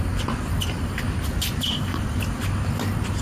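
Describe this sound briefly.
Tennis rally on a hard court.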